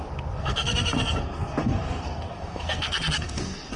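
A goat kid bleating twice, each call a quavering bleat of about half a second, the second about two seconds after the first.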